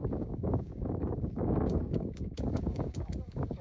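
Indistinct voices close to the microphone over a dense low rumble of handling or wind noise, with a run of sharp clicks in the second half.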